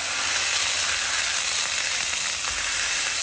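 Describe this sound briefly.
Ground lamb patties sizzling steadily on a hot, oiled flat-top griddle while they are pressed flat with a metal burger smasher through parchment paper.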